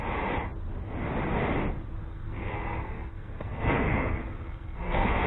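A person breathing close to the microphone, a series of breathy rushes about once a second, over a low rumble.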